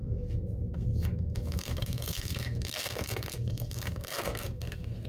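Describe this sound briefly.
A foil trading-card pack being torn open by hand.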